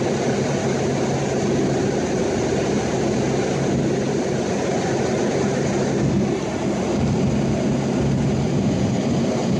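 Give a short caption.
Loud, steady noise of an aircraft in flight heard from inside the cabin, with a constant low hum under it.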